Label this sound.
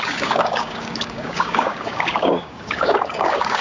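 kayak paddle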